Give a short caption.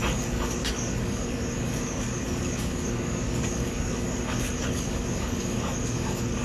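Crickets chirping steadily in a rapid, even pulse over a constant low hum.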